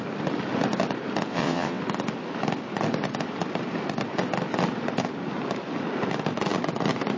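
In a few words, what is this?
fireworks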